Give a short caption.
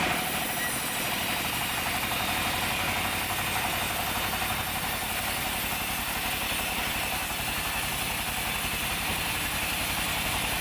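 Band sawmill running, its blade ripping lengthwise through a teak log over the steady drone of the machine.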